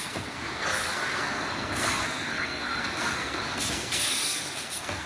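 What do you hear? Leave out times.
Flying friction saw cutting moving steel pipe.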